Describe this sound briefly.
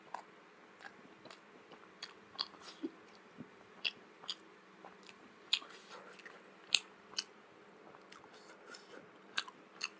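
Close-up chewing of steamed vegetable momo: many short, wet mouth clicks and smacks at irregular intervals, over a faint steady hum.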